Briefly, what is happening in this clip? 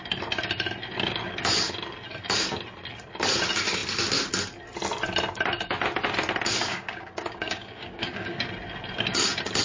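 Glass marbles rolling down a carved wooden serpentine track, rattling and clicking against the wooden groove walls in a continuous stream of small knocks.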